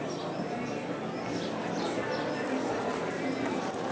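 Indistinct voices in a large indoor arena, mixed with horses and cattle moving on the sand at a steady level.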